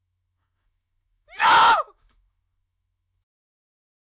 screaming no
This is clipped. I screamed too loud for the mic, but hopefully you get the idea.
woman-screaming, woman-screaming-no, no, fear, horror